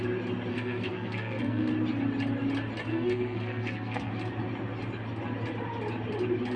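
A spoon clinking against the inside of a stainless steel milk pitcher while stirring coffee with caramel syrup: quick, light clinks, about three a second, over a steady low hum.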